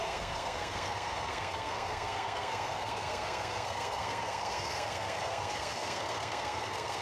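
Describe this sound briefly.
Drag race cars running with a steady engine drone.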